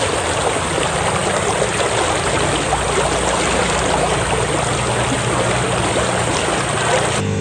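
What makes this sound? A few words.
stream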